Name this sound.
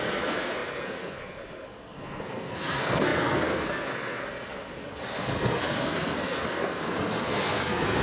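sea waves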